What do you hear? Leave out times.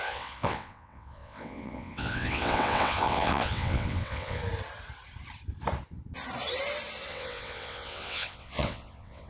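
Electric RC cars' motors whining, revving up and down in rising and falling glides as the cars run and jump, broken into short clips with abrupt cuts between them.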